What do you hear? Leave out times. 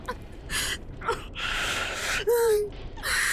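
A woman crying: shaky, breathy sobs and sniffles, with a couple of short whimpers that fall in pitch.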